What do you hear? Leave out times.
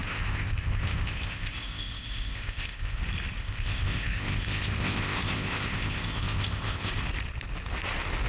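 Gale-force wind gusting on the microphone and buffeting a Hilleberg Akto tent, a heavy rumble and rush with scattered sharp clicks.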